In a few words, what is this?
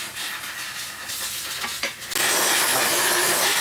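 air blow gun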